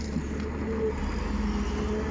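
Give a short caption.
Heavy diesel engine of a tracked excavator running steadily at close range, a deep continuous drone.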